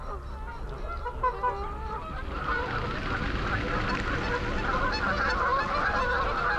Dumfries, UK - barnacle geese flyover ...
barnacle geese flyover ... xlr sass to zoom h5 ... bird calls ... mallard ... canada ... wigeon ... whooper swan ... shoveler ... wigeon ... carrion crow ... blackbird ... time edited extended unattended recording ...